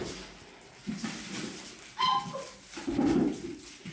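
Five-to-six-week-old puppies playing, with a few short whimpering yips: a short high one a little after two seconds in and a louder one just after three seconds.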